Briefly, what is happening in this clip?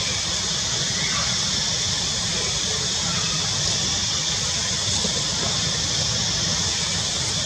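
Steady outdoor ambience: an even, high insect drone.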